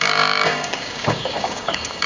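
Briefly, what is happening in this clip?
AŽD 71 level crossing's audible warning signal sounding for an approaching train.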